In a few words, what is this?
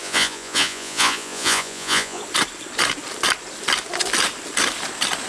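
hoe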